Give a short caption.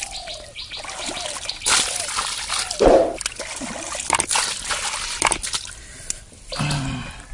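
Muddy water scooped with a plastic mug and poured out, trickling and splashing, with several sharp splashes as the mug strikes the water.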